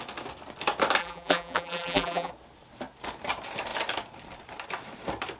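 A gaming mouse being unpacked by hand: the box and its wrapping rustle and crinkle, with a dense burst about half a second in, then scattered sharp clicks and taps.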